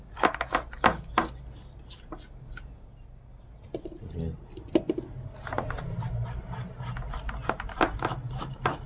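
Plastic spoon scraping raw wolf-herring flesh off the skin on a wooden cutting board: a string of short scrapes and taps in two bursts, with a quieter gap between them, over a low steady hum.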